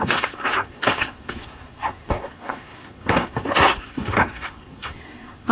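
Old newspaper pages in clear plastic sleeves rustling and crinkling in short, irregular bursts as they are handled and lifted.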